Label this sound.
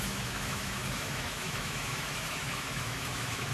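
phone line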